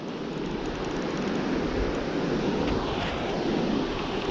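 Surf breaking and washing up a shallow beach, a steady rushing noise, with some wind on the microphone.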